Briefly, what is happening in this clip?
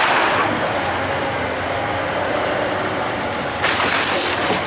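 Komatsu hydraulic excavator running as its bucket tears into a house wall, with steady rattling and clattering of breaking wood and falling debris.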